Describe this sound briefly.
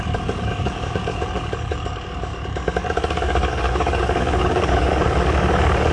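Paramotor engine and propeller run up on a stand: running at a low throttle.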